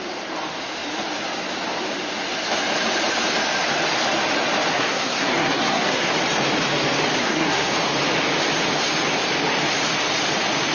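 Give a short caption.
Container freight train passing close by behind an electric locomotive.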